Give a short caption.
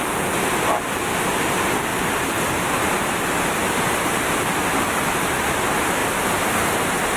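La Fortuna waterfall plunging into its pool.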